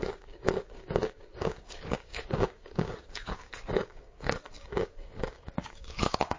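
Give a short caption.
Close-miked crunching and chewing of a crumbly, green-coloured block of sweet ice, bitten off in pieces.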